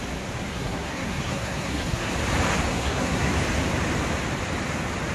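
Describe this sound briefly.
Heavy ocean surf: big waves breaking and crashing into foam in a continuous roar of water, which swells each time a wave breaks, several times over.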